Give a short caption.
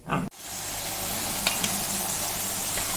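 Unniyappam batter frying in hot oil in a cast-iron unniyappam pan.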